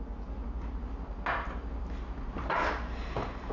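A dish being handled: two sharp clatters, the second louder, then a few softer knocks near the end.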